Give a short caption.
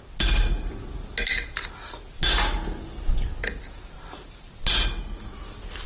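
Hand hammer striking a ball punch set into a hot steel sucker-rod billet on an anvil, punching the dome of a bottom rivet set.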